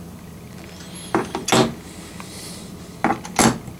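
Hollow plastic toy wheels being pushed down onto plastic axles in a plastic pegboard: two pairs of light plastic clicks, the first pair about one and a half seconds in and the second a little after three seconds.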